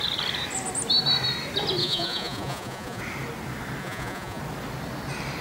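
Small songbirds singing: a few short high chirps, then a trilled phrase lasting about a second and a half, all in the first few seconds, over a faint low background hum.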